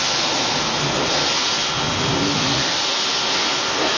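Pressure washer spray hissing steadily as the jet rinses soap foam off a car's body panels. The spray gets louder about four seconds in.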